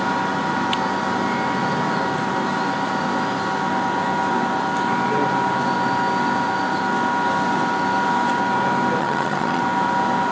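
Mazak Integrex mill-turn lathe running, its live-tool end mill milling a part held in the chuck: a steady machine whine with several steady high tones over an even noise.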